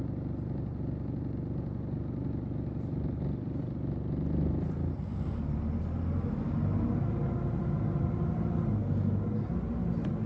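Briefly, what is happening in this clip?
City bus engine heard from inside the cabin.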